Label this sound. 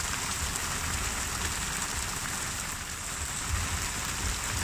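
rain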